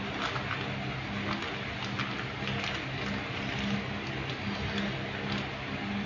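A plastic bag crinkling and a metal spoon scraping ground chili spice paste out of it, a scatter of short soft clicks and rustles over a steady low hum.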